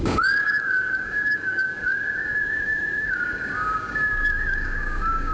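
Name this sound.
whistle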